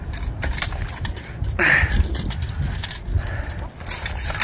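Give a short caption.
Longswords clashing in sparring: a series of sharp blade-on-blade strikes and knocks at irregular intervals, over a steady low rumble of wind on the microphone.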